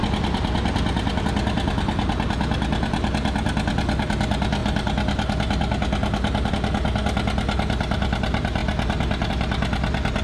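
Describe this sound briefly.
John Deere 720 two-cylinder tractor engine running steadily and loudly at a tractor pull.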